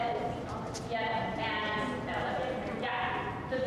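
A group of girls singing together in unison, a run of short held notes in repeated phrases.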